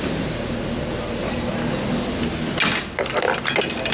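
Metal clicks and clinks of a socket wrench on the battery hold-down bolt. One sharp click comes near the end, then a quick irregular run of clicks as the bolt is tightened.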